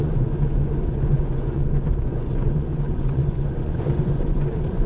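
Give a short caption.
Heavy wind noise buffeting a bike-mounted action camera's microphone as a road bicycle rides fast along a rain-soaked road, with the hiss and spray of tyres on standing water. The sound drops abruptly and changes character several times.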